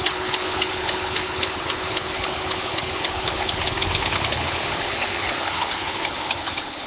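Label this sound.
car engine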